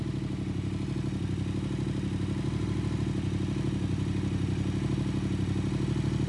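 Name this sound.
motorcycle engine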